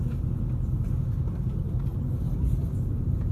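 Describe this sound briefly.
Car ferry's engines heard from inside the passenger cabin: a steady low drone and hum.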